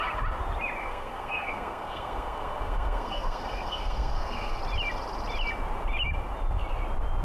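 Several songbirds chirping and whistling in short, repeated calls, with a high, thin trill held for a couple of seconds midway. Under the birdsong runs an uneven rush of wind.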